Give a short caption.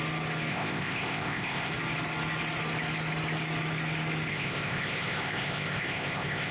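High-speed log saw machine for facial tissue paper running: a steady, loud mechanical din with a constant low hum underneath.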